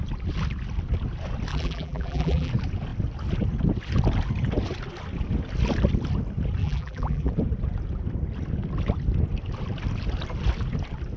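Wind buffeting the microphone with a steady low rumble, and water splashing and slapping irregularly against a kayak's hull.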